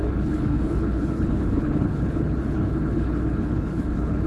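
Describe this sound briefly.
Car cabin noise while driving: a steady engine and tyre rumble.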